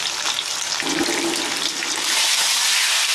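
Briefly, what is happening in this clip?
Fish fillets sizzling as they fry in hot oil in non-stick pans. A couple of sharp clicks come first.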